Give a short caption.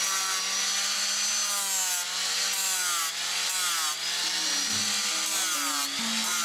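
A cordless drill drives screws into a wooden axe handle in short bursts.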